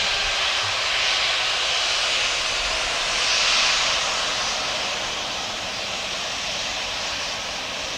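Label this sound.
jet engine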